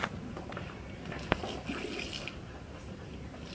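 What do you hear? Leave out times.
Tap water running faintly into a stainless steel sink, splashing as wet dyed fabric is squeezed and turned under the stream.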